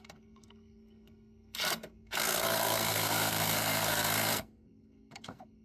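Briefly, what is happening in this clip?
Impact wrench tightening a bolt on a winch mount.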